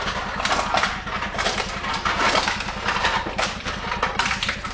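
Aluminum cans being fed into a can crusher and crushed flat: a quick, irregular run of crunching, clattering metal over a steady low mechanical hum.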